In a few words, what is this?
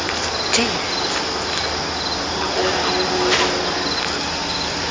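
insect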